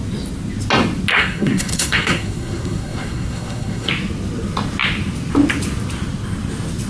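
A snooker shot: the cue tip clicks on the cue ball about half a second in, and the cue ball cracks sharply into a red a moment later, the loudest sound here. The red drops into the pocket with a few duller knocks, and several softer clicks follow as the cue ball comes off the cushions and runs round the table.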